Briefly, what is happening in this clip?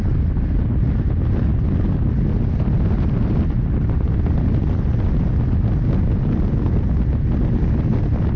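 Steady, loud wind rushing over an action camera's microphone on a handbike's fast downhill run, a low rumbling rush with no breaks.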